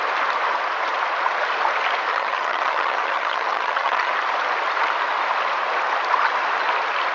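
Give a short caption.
Shallow stream running over rocks and stones: a steady rush of water.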